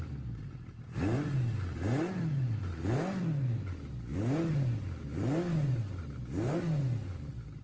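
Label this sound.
motorcycle engine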